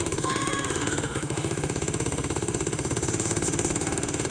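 Small ATV engine running steadily with a rapid, even beat.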